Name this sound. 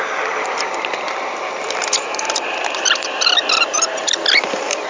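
hand tools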